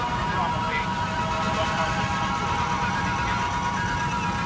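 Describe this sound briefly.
Road and wind noise inside a car at highway speed.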